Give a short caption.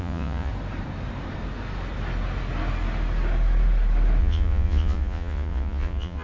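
City street traffic with a heavy fire engine driving past close by.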